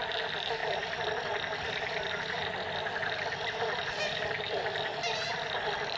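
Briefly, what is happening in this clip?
A dense chorus of frogs calling together, with a quick run of high repeated notes over the steady layered calling.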